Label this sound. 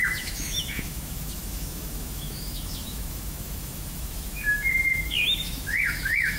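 bird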